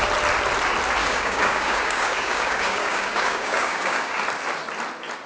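Audience applause, many hands clapping, fading out toward the end.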